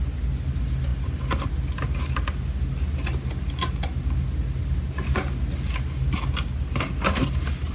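A cardboard model box being handled: scattered light taps and clicks of fingers and card against the table, the sharpest about five seconds in, over a steady low hum.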